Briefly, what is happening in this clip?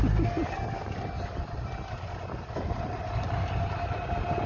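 Loaded Hyundai dump truck's diesel engine running under load as it drives over rough field ground. The deep engine rumble swells and eases several times, with a thin steady whine above it.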